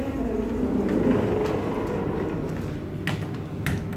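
Kone machine-room-less traction elevator running: a steady low mechanical hum with a faint whine, and two short sharp clicks near the end.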